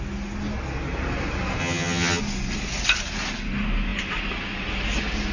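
Road traffic: motor vehicle engines running close by, with a steady low hum, swelling to its loudest about four seconds in as a vehicle goes past, over general street noise and a few light knocks.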